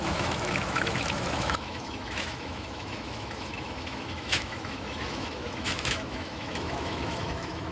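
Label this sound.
frying oil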